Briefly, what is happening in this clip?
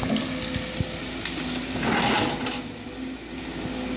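Sumitomo hydraulic excavator's diesel engine running steadily while its bucket pushes and crushes a pile of dry brush and branches, with irregular cracking and snapping of wood.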